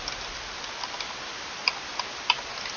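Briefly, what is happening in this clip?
Computer keyboard keystrokes: a scattered, irregular run of faint clicks as digits are typed, over a steady low hiss.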